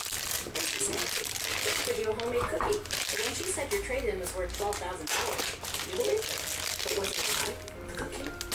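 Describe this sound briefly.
Plastic packaging crinkling and crackling.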